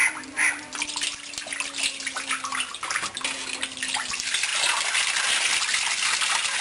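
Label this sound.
water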